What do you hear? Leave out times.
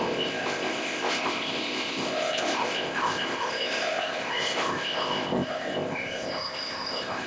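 Container freight wagons running past at speed: a loud, steady rush of wheel and rail noise, with brief squealing wheel tones now and then.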